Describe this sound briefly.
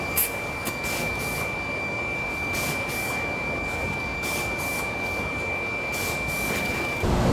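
Confectionery production-line machinery running, with a steady high whine and scattered light clicks.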